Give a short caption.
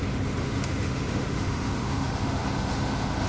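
Eicher 368 tractor's diesel engine running at a steady speed, driving a groundnut thresher.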